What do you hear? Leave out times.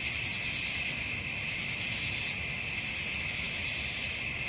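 Steady chorus of crickets chirring in two high, unbroken tones.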